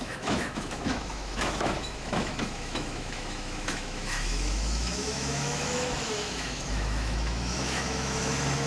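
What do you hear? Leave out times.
Mack LE garbage truck's engine revving up and down to drive the hydraulics as the Wittke front-loader arms lift a container over the cab, tip it into the hopper and lower it again, with a hydraulic whine rising and falling.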